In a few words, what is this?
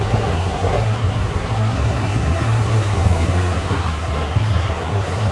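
engine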